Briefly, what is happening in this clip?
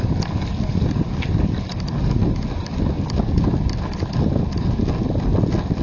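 Wind buffeting the microphone and bicycle tyres rumbling over a ridged concrete road, with frequent light clicks and rattles.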